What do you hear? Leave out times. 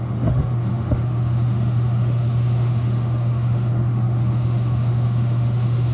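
Airbrush hissing as it sprays white base-coat paint, in long passes broken by several brief pauses, over the steady hum of the spray booth's exhaust fan.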